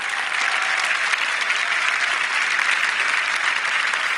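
Large audience applauding steadily, a dense even clatter of many hands clapping.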